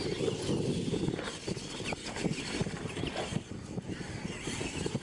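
Electric R/C monster trucks' motors and gearboxes whining as they drive on the dirt track, the pitch wavering as the throttle changes, over a heavy rumble of wind on the microphone.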